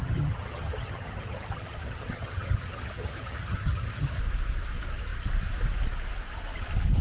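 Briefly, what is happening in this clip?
Water running down a stepped stone channel and small cascade, a steady trickling splash.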